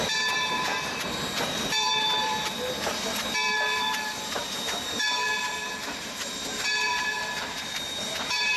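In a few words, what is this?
locomotive bell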